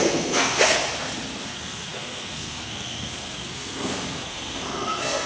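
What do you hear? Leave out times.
Scattered metal clinks and knocks as the engine's front cover and its bolts are fitted by hand.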